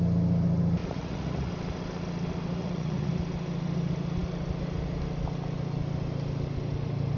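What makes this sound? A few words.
vehicle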